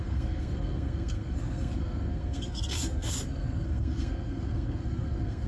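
Small parts handled on a workbench: a few light clicks about three seconds in and a dull knock about a second later, over a steady low hum.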